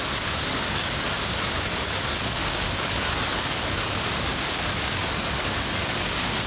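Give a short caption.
Tall waterfall plunging over a rock cliff into a pool close by: a steady, loud rush of falling water.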